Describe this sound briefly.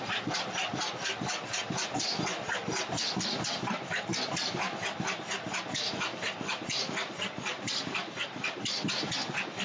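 Large vintage horizontal stationary engine running steadily, with big spoked flywheels, making a rapid, even clatter of sharp beats.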